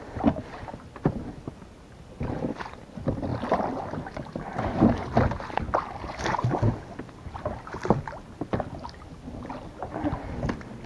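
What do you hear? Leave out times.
Irregular knocks, clunks and swishing water from moving about and handling gear in a small boat on the river.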